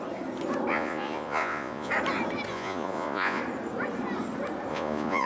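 German Shepherd dogs yipping and barking in several short, sharp calls over a steady murmur of voices.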